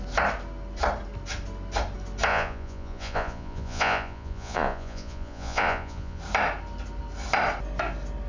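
Kitchen knife cutting carrots into sticks on a bamboo cutting board: a series of crisp knife strokes against the board, about one a second, stopping shortly before the end.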